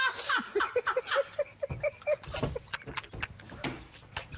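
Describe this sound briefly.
Several people laughing hard and helplessly.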